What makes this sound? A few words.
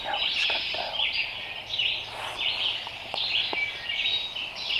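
bird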